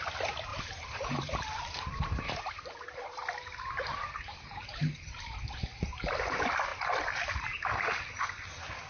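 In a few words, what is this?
water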